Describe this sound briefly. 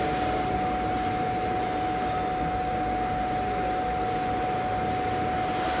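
A Hyundai's rear parking-sensor buzzer giving one continuous, unbroken tone, the warning that an obstacle is very close behind the car in reverse, over steady workshop and idling-car background noise.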